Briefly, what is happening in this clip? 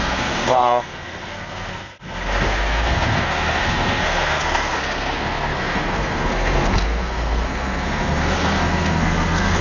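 Steady noise of heavy machinery in a log yard: a diesel engine idling under a rail-mounted tower crane as it unloads a log truck with its grapple.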